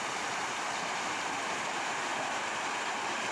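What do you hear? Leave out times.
Small waves washing onto a sandy beach: a steady surf hiss that swells and eases slightly.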